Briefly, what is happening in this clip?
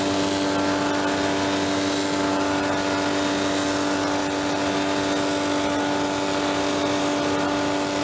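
Mattison rotary knife lathe running, its spinning knife cutterhead shaping a pine spindle blank: a steady machine hum with several held pitched tones over a hiss.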